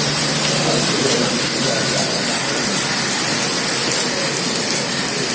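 Heavy rain falling steadily on a wet paved square, a continuous even hiss.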